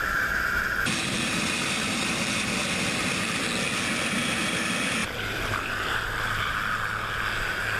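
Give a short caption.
CH-124 Sea King helicopter's rotors and twin turboshaft engines running loud and close.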